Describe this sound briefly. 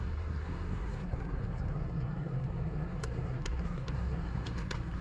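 HEPCO HLB95B backhoe loader's diesel engine running steadily at a constant speed.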